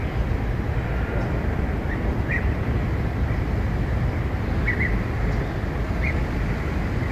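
A migrating flock of European bee-eaters calling as it passes overhead: short calls, about seven of them spread through, over a steady low background rumble.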